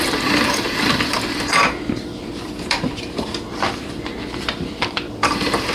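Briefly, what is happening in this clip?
Hand-cranked pasta machine turning, its steel rollers whirring as a sheet of pasta dough is cranked through to roll it thinner, with a few sharp clicks and knocks along the way.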